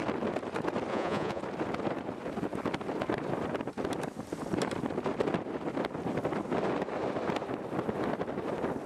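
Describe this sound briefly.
Strong, gusty wind rushing and buffeting the microphone.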